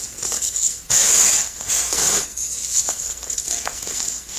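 Hands crushing and crumbling chunks of compressed baking soda, giving soft, crackly crunches with small clicks. A louder, fuller crunch comes between about a half and two seconds in.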